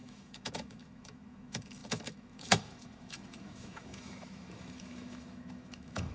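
A run of sharp metallic clicks and jingling, the loudest about two and a half seconds in and one more near the end, over a steady low hum.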